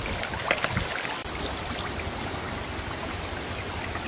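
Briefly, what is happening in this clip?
Steady rush of a shallow stream running over rocks.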